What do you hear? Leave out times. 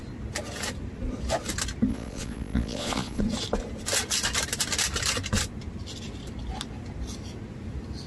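Small brushes dabbing and stroking a thin coat of sealer onto an air-dry clay spoon rest.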